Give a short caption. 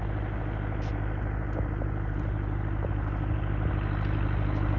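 Cessna 180's six-cylinder Continental O-470 piston engine running steadily, a constant drone that grows gradually louder.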